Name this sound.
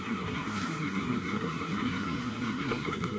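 car wash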